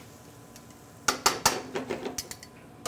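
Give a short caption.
Steel frying pan and metal utensils clattering on a gas range as the noodles are tossed.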